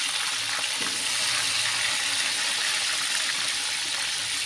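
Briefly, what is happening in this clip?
Tempe slices sizzling as they deep-fry in hot oil in a wok.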